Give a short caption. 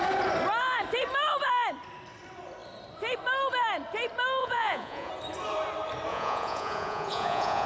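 Basketball shoes squeaking on a hardwood gym floor in about six short bursts of squeals, over a steady background of spectators' voices in a large hall.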